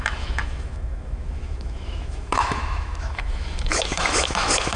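Hand trigger spray bottle squirting soapy slip solution onto the paint-protection film, a quick series of short sprays near the end, after a single sharp click about two and a half seconds in.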